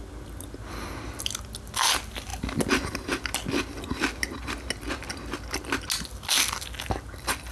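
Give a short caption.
Biting and chewing into an open-faced sandwich on toasted bread topped with cucumber slices: loud crunches of the toast at irregular intervals, with many smaller crunching clicks of chewing between.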